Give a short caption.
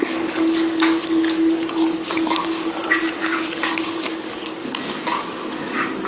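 Puppy licking out the inside of a plastic yogurt cup: a run of quick, irregular tongue clicks and smacks against the plastic, over a steady faint hum.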